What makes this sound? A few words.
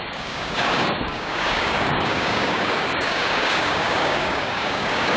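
rushing noise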